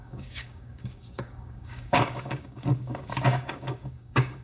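Tarot cards being handled over a wooden table: a handful of sharp taps and flicks as a card is laid down and the deck is squared in the hands.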